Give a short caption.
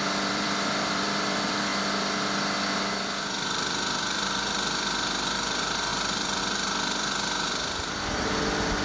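Sabroe SMC 108L eight-cylinder reciprocating ammonia compressor running under load at 75% capacity, coupled to its 110 kW electric motor: a loud, steady mechanical running sound with a constant hum.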